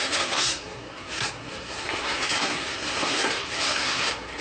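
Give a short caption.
Cardboard shipping box being cut open with a utility knife and unpacked: irregular scraping and rustling of cardboard and packing, with sharp clicks and knocks.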